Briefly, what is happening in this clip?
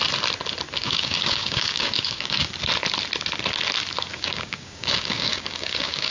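Plastic packaging of a phone charger and cable being handled and pried open: continuous irregular crackling.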